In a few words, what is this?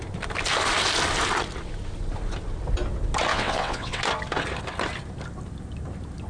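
water splashing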